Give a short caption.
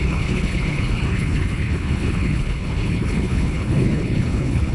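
Nirvana 230 cc two-stroke paramotor engine and propeller running steadily in flight, a loud continuous low drone with rushing noise that swells now and then.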